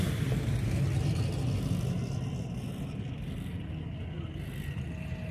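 A vehicle engine running with a steady low rumble, mixed with road and wind noise, while cruising.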